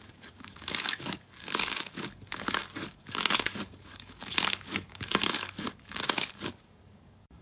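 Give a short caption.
Hands squeezing and pressing pink slime against a glass bowl.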